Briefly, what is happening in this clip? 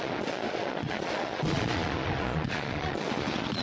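Fireworks display.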